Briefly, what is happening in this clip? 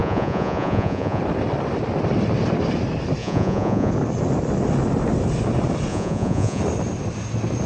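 Twin-engine turboprop airliner on landing.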